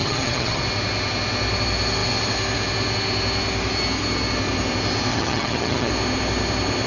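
Nakamura AS200LMYS CNC lathe running a cycle with flood coolant on: a steady hiss of coolant spraying against the enclosure window over the machine's running noise, with a steady high whine.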